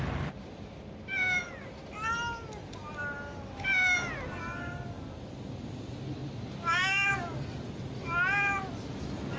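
Domestic cats meowing repeatedly: about eight short meows, most of them arching up and down in pitch, the loudest about four and seven seconds in.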